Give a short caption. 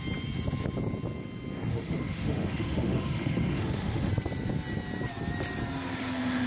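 Crab boat's engine running, with wind buffeting the microphone.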